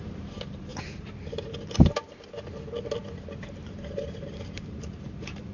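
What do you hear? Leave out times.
Tin can being handled while a small air-hose fitting is fixed into a hole in its base: light rubbing, scraping and small metallic clicks.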